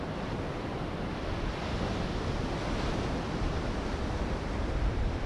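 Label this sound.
surf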